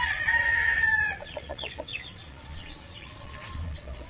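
A gamecock rooster crowing: the long held final note of the crow fades with a slight fall about one and a half seconds in, followed by a few short clucks.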